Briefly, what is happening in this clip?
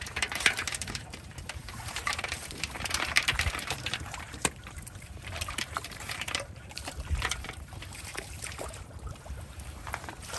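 Shallow muddy water splashing and sloshing in irregular bursts as a plastic basket is scooped and dragged through it.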